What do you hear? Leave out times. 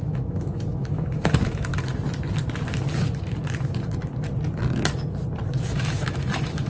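Irregular rustling, crinkling and clicking of belongings and plastic bags being handled and packed into a travel bag, over a steady low hum.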